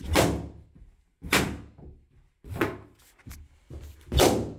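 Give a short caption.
Latex balloons bursting one after another under the studs of football boots.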